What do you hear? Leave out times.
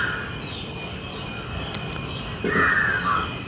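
A crow cawing several times, short harsh calls spaced irregularly.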